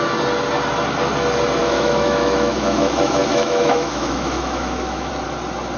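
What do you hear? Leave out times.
Motorcycle engines pass on a hairpin bend.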